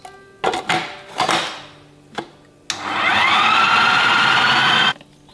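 Plastic food processor lid and pusher clattering and clicking into place, then the processor's motor runs for about two seconds, its whine rising as it spins up, blending minced chicken and beef with tapioca flour into meatball paste, and cuts off suddenly.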